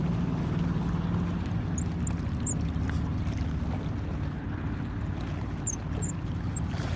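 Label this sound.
motorboat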